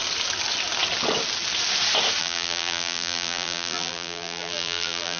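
Mee goreng mamak (yellow noodles) stir-frying over very high heat: a dense, steady sizzle, with a few sharp knocks as the noodles are tossed.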